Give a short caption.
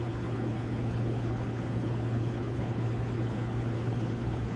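Steady low hum and whirr of a stationary Seoul Metro Line 1 electric commuter train's onboard equipment, heard from inside the car as it stands at a station.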